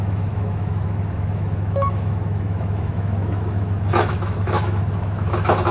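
Steady low mechanical hum, as from a kitchen appliance, with a few light clinks about four seconds in and again near the end.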